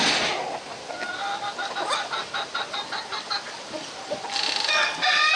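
A flock of chickens clucking, with a run of short, quick clucks in the middle. Near the end a louder, sustained sound with a wavering pitch comes in.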